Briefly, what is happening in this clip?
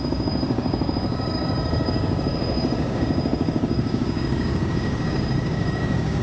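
Helicopter cabin noise in flight.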